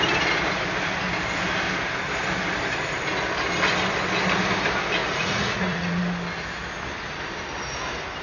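Norfolk Southern wide-cab diesel locomotive moving slowly through the yard, its engine a steady rumble with a faint high whine that rises and falls.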